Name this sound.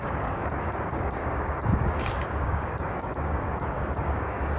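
songbird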